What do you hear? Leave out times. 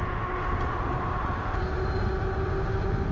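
Electric bike ridden at speed: a steady motor whine that drifts slightly in pitch, over heavy wind rumble on the microphone.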